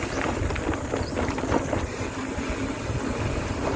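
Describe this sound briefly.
Mountain bike rolling along a dirt forest trail: steady low wind rumble on the microphone over the sound of the tyres on the ground, with a few small clicks and rattles.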